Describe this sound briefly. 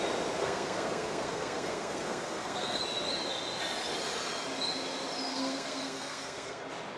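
New York City subway G train braking into a station: steady wheel and track rumble that fades as it slows.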